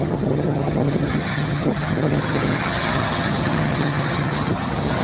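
Jet airliner's engines on landing approach, a steady loud rushing noise as the aircraft passes low overhead.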